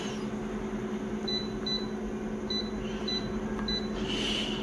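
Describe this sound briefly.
Office photocopier's touchscreen keypad beeping.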